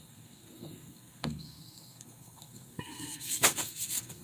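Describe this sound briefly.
Handling noise from a handheld camera being moved.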